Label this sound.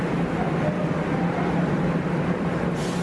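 machine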